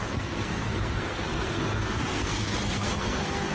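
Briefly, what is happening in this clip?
City street traffic noise heard from a moving bicycle: a steady rumble of motor vehicles on the road.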